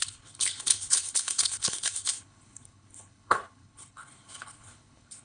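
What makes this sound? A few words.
pepper mill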